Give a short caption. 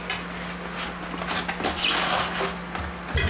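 Polystyrene foam packing block being pulled off a stand mixer.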